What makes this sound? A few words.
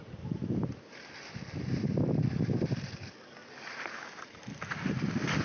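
wind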